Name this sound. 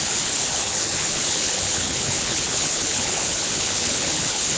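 waterfall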